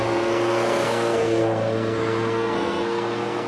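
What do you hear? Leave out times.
Rally cars coming through a bend one after another, engines accelerating as each passes, with several swells in loudness.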